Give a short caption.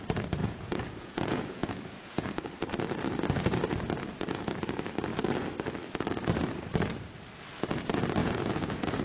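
La Rosa International Fireworks aerial display: a dense, continuous run of shell bursts and crackling.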